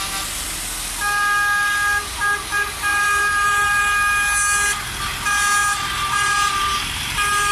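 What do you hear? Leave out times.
Convoy of diesel lorries rolling slowly past with engines running, sounding air horns.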